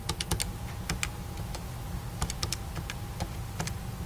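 Rubber-dome keys of a Casio fx-115ES PLUS scientific calculator being pressed: about fifteen short clicks in quick, uneven runs as a formula is keyed in.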